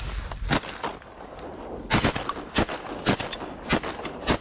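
Shotguns firing at ducks. One shot comes about half a second in, then a quick string of about six more shots from several guns over the next two seconds or so.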